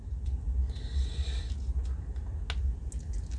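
Two halves of a small plastic toy shield being handled and pressed together: soft rubbing and a few light clicks, then one sharp click just before the end as the halves snap into place.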